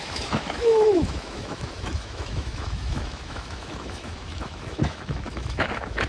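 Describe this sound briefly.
Rain falling steadily, with a few sharp ticks of drops and a low rumble underneath.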